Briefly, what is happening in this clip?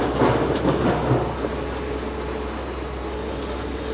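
Large hydraulic excavator's diesel engine running steadily, with several spells of loud rattling and scraping as the bucket digs into hard black Jurassic shale rock.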